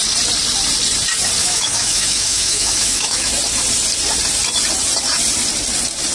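Hot oil sizzling steadily as chopped green vegetables are stir-fried in a wok with a steel ladle, beside a large pan of oil deep-frying veg manchurian balls, with a few clicks of the ladle against the wok.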